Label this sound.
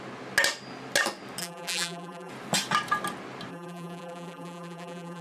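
hammer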